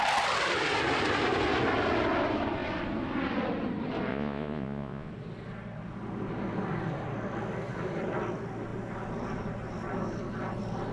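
Jet engine of an A-4 Skyhawk on a low, fast pass. The roar is loudest right away, with a falling whine as the jet goes by, then settles into a steady roar as it climbs away and swells a little again later on.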